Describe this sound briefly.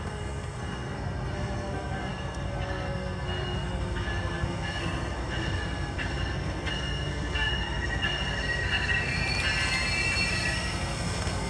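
Metra F59PHI diesel locomotive, its 12-cylinder EMD 710 engine running, approaching with bilevel commuter cars rolling on the rails. Steady high-pitched tones sit over the engine and rail noise, which grow louder.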